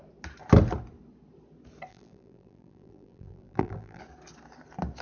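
A plastic glue bottle knocking down on a wooden table about a second in. From near four seconds, thick slime being stirred in a plastic bowl, with a quick run of small clicks, scrapes and squishes.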